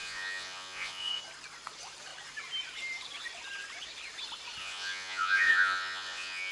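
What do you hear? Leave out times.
Many birds calling together in tropical rainforest, a dense mix of short chirps and whistles. Louder swooping calls stand out several times.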